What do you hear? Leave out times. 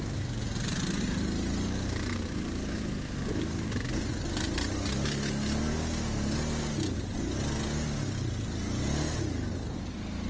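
Kawasaki KVF 750 Brute Force quad's V-twin engine running under load, its pitch rising and falling again and again as the throttle is opened and eased.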